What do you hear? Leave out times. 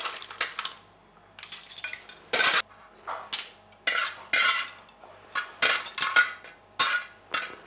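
A metal spoon scraping and clinking against a frying pan full of mussels, clams and spaghetti as the seafood pasta is served out onto a plate, in irregular clatters with pauses between.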